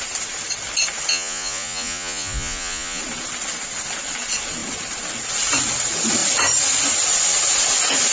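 Cut okra (bhindi) frying in a kadhai, a steady sizzle that grows louder about five and a half seconds in as it is stirred. A metal spatula clinks against the pan a few times.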